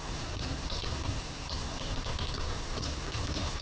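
Computer keyboard typing: a rapid, irregular run of light key clicks as a word is typed out.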